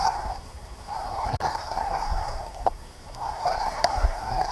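Spinning reel being cranked in stretches with short pauses, its gears whirring as a hooked fish is reeled in on a bent rod.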